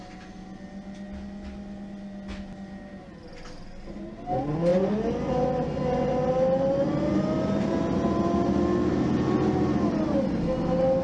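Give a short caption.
MAN NG 273 articulated city bus's LPG engine heard on board.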